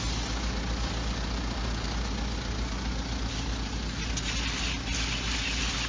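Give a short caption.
Pressure-washer lance jetting water onto a crop sprayer's steel boom and mud-caked tyres, with the hiss of the spray over the steady drone of an engine running.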